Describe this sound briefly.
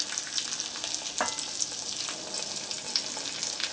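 Masala-coated fish pieces sizzling and crackling in hot mustard oil in a cast-iron skillet.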